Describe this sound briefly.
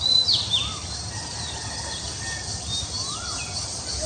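Birds chirping and calling, many short repeated chirps and rising whistles, louder in clusters a few times, over a faint steady outdoor background.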